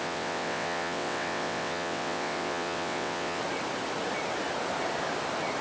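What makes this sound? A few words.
outdoor ambience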